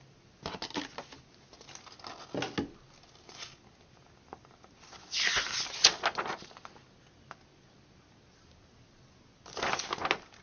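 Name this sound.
plastic bag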